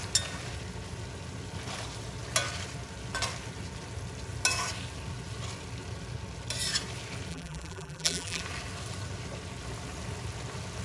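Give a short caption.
Food sizzling as it sautés in a pot while being stirred, with sharp clinks of the utensil against the pot.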